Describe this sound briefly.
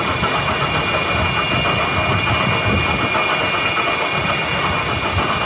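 Manual lathe running while a boring bar cuts inside a large steel spindle.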